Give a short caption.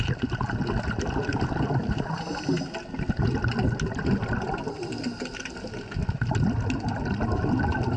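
Scuba regulator breathing heard underwater.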